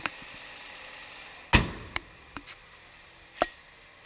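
The hood of a Nissan Versa hatchback slammed shut: one loud slam a little under two seconds in, with several lighter clicks and knocks before and after it.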